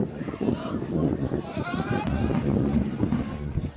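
Players and spectators shouting and calling at a football match, overlapping voices with no clear words and one drawn-out call about two seconds in. A single sharp click comes near the middle.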